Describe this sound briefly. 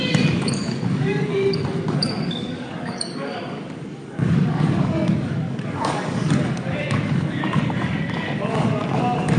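Basketball dribbled on a hardwood gym floor, repeated bounces among running footsteps, with players and spectators calling out, echoing in the large hall.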